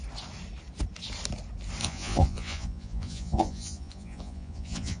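Nylon paracord collar being handled, the cord rustling, with a few light clicks and two brief metal clinks from its steel D-ring and buckle, the loudest a little past two seconds in.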